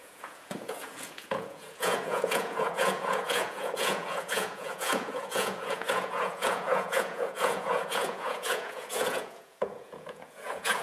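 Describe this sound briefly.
Hand tools shaving wood from the tapered scarf end of a wooden boat plank.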